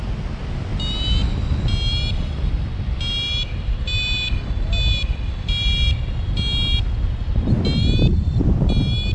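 Paragliding variometer beeping in short, evenly spaced tones about twice a second, signalling that the glider is climbing; near the end the beeps rise in pitch. Wind rushes over the microphone throughout, with a stronger gust about seven and a half seconds in.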